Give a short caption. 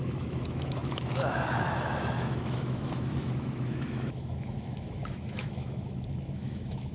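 A freshwater drum being handled in a fishing kayak: scattered knocks and clicks of the fish, pliers and lip grip against the hull and measuring board.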